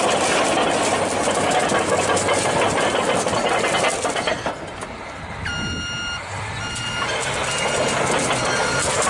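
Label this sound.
reversing alarm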